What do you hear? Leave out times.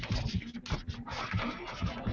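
Footsteps and handling noise from a hand-held camera carried at a walk: a run of irregular soft knocks and scuffs over a steady hum.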